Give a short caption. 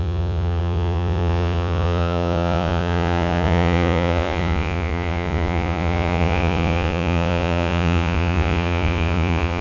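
Honda Rebel 500 parallel-twin engine running under way. The bike pulls away and accelerates, the engine pitch rising and wind noise building with speed.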